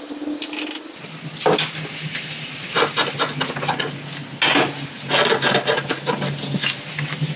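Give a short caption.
Irregular light knocks and clicks of a marking knife and small wooden blocks being handled, set down and scribed around on a pine board.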